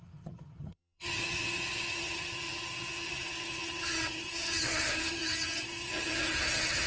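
Rotary tool with a small cutoff wheel grinding into a stuck steel bolt head: a steady high whine over a harsh grinding hiss that starts abruptly about a second in, wavering slightly as the wheel bites.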